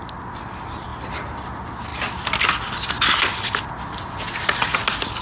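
Hardcover book being handled and its front cover opened: paper and cover rustling with crisp crackles that begin about two seconds in.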